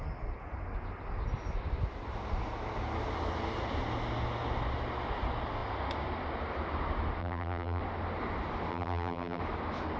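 London Midland class 172 Turbostar diesel multiple unit running as it pulls away along the line: a steady low rumble under a wide hiss.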